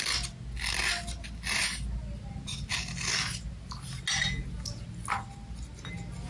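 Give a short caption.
Slate cubes being scraped and rubbed clean, heard as faint, irregular short scratchy strokes with a few sharp clicks.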